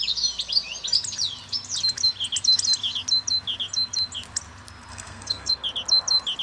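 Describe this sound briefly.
Small songbirds chirping and calling, many short, sharp high notes overlapping in quick runs.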